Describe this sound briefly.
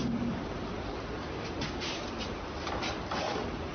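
Intermittent scraping and rubbing of a metal earth rod being worked by hand into wet soil.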